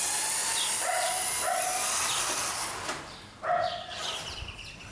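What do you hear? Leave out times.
Electric RC car's battery-powered motor whining at speed, its pitch rising and falling as it speeds up and slows down several times.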